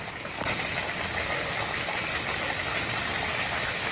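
Kachoris deep-frying in a kadhai of medium-hot oil: a faint, steady sizzle and bubbling of the oil around them. A single sharp click about half a second in.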